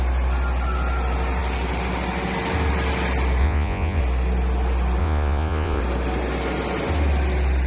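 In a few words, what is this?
sound system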